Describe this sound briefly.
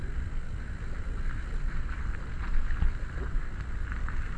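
Mountain bike riding fast down a gravel and dirt trail: tyres crunching and rumbling over stones, the bike rattling with sharp knocks over bumps, and air rushing over the camera microphone. It gets louder on the rougher, faster stretches.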